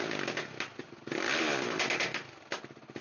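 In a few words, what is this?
motorcycle engine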